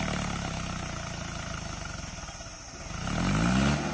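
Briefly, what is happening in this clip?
Mahindra Arjun 555 DI tractor's four-cylinder diesel engine labouring under load as it pulls a loaded trolley up a dirt slope in low third gear.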